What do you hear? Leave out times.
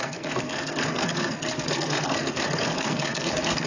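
1900 New Home vibrating-shuttle treadle sewing machine stitching, freshly cleaned and oiled and running freely.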